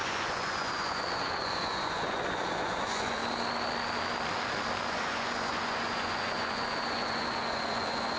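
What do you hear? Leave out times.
Electric motor and pusher propeller of a Bixler v1 foam RC plane in flight, heard from its onboard camera over constant wind rush.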